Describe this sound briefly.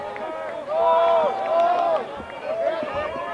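Several voices shouting and calling out at a lacrosse game, overlapping in long, raised calls, with a few faint clicks among them.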